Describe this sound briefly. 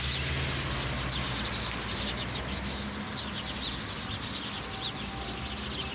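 Many small birds chirping in the tree canopy, a dense stream of short, high chirps.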